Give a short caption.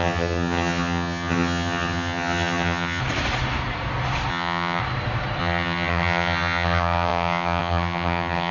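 DSB class Mz Nohab-built, GM-engined diesel-electric locomotive running at speed as it passes, its engine a steady low drone under the rumble of the train.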